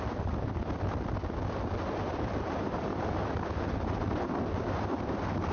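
Steady low rumble with wind noise on the microphone.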